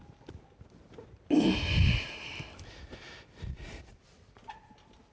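Handling noise as a heavy swivel stool on a pointed foot is shifted and levelled by hand. One loud, rough rush comes about a second in and lasts about a second, with faint knocks and rustles before and after.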